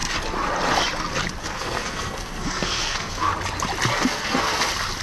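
Water splashing and sloshing as a hooked striped bass thrashes at the surface close to a rocky shore, with a few sharper splashes about three and a half to four and a half seconds in, over wind noise on the microphone.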